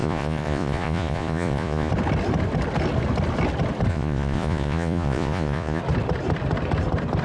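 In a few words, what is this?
stationary engine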